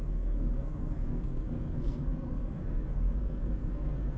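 Steady low rumble of the Mazda Roadster RF's four-cylinder engine and road noise while driving.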